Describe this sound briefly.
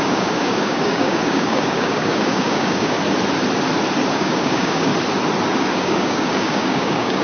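Steady rushing of a mountain stream running over rocky rapids.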